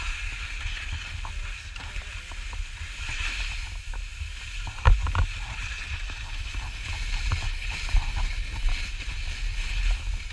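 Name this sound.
skis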